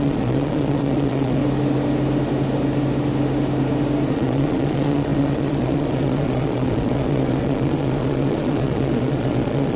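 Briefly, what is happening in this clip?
Rice mill machinery running with a loud, steady drone and a constant low hum.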